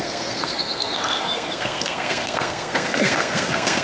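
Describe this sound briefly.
Rifle shots on a shooting range.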